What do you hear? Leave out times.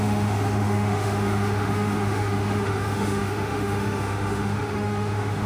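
CAT D6R XL bulldozer's diesel engine working steadily under load as the dozer pushes brush.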